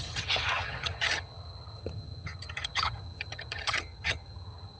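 Echo of a suppressed 6.5 Creedmoor rifle shot, fired through a SilencerCo Harvester Evo, dying away over the first second. It is followed by several clusters of sharp metallic clicks and clacks as the bolt is worked to eject the spent case and chamber the next round.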